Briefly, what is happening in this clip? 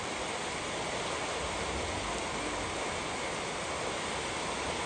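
Rain falling steadily, an even hiss that holds at the same level throughout.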